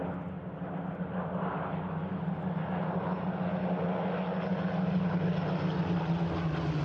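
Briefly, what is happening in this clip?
The piston engines of a formation of four Supermarine Spitfires (Rolls-Royce Merlins) droning overhead.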